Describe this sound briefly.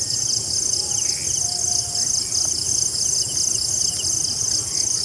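Steady chorus of insects at dusk, a high, evenly pulsing trill.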